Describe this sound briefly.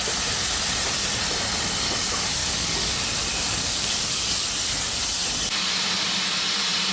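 BR Standard Class 5MT 4-6-0 steam locomotive venting steam: a loud, steady hiss with no exhaust beats.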